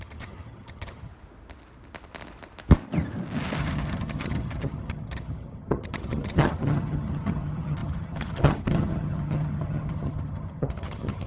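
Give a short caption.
A Lonestar Sternschnuppen F3 firework going off.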